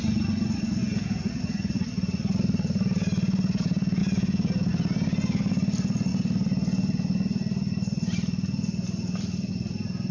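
An engine running steadily at a low, even pitch, with a thin high steady whine over it.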